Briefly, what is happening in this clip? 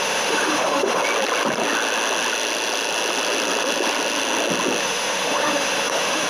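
Canoe being paddled on calm water: soft, irregular splashes and drips of paddle strokes and water at the hull, with a few sharp knocks, over a steady hiss.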